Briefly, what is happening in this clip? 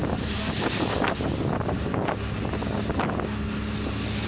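Water rushing and splashing along a moving boat's hull, under heavy wind buffeting the microphone, with the steady low hum of the boat's engine running underneath.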